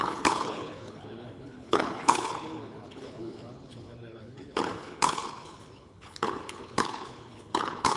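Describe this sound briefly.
Frontenis rally: sharp cracks of the rubber ball struck by strung rackets and hitting the frontón wall, each with a short echo.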